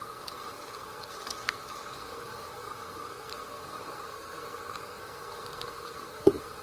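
Light clicks and knocks of a hard plastic 3D-printed prop blaster being picked up and turned over in the hands, with one sharp knock about six seconds in, over a steady background hiss.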